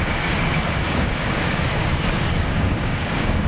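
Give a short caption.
Hurricane winds blowing hard and steadily, with rain in the gusts and wind buffeting the microphone.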